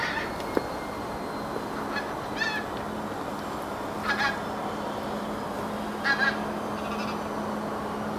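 Geese honking in a handful of short calls spaced a second or two apart, over steady background hiss and a low hum.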